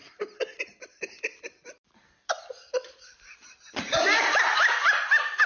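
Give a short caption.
Person laughing.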